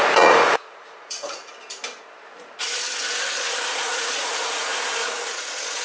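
A loud knock with handling noise in the first second, a couple of small clicks, then from about three seconds in a handheld electric whisk (a hand-blender motor with a wire whisk attachment) runs steadily, whipping cream in a plastic beaker.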